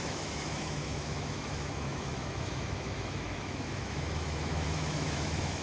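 Steady seafront outdoor noise: wind and waves washing onto the rocks mixed with the rumble of road traffic, growing a little louder in the second half.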